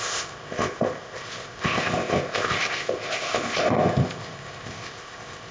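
Plastic packaging crinkling and rustling as small bagged parts are handled, in irregular bursts with a few sharp clicks, loudest about three and a half seconds in and quieter near the end.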